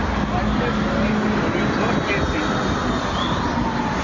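Street ambience: a steady wash of road traffic, with people talking indistinctly in the background.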